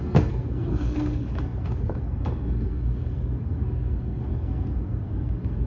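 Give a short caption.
Cardboard Funko Pop boxes being handled and stacked: a few light knocks and taps.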